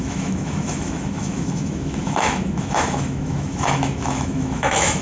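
Plastic packaging wrap being cut with a mini utility knife and pulled apart: a handful of sharp crackles and snaps in the second half, the loudest about two and a half seconds in.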